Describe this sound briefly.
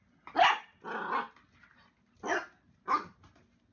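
Young dachshund barking in short, sharp yaps, wary alarm barking at a new toy he treats like a snake.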